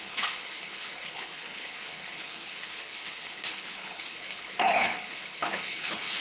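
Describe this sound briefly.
Chopped onions, green chilli and curry leaves sizzling steadily in oil in an aluminium kadai.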